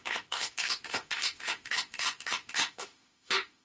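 A deck of tarot cards being shuffled by hand: a quick, even run of card flicks, about six a second, that stops about three seconds in, followed by one more sharp card snap.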